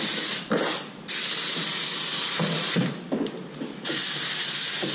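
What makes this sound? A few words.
spray gun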